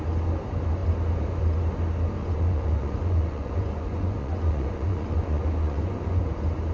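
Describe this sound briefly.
A vehicle engine idling steadily, a constant low rumble with no change in speed.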